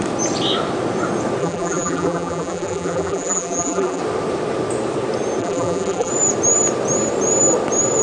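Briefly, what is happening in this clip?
A flock of cedar waxwings giving soft, high-pitched, trilled whistle calls in scattered clusters of short notes, with a faint steady hum underneath.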